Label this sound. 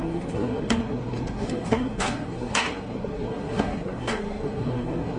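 unloading work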